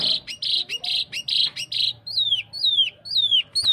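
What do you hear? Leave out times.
A cucak kinoi (blue-masked leafbird) sings rapid-fire 'tembakan' notes.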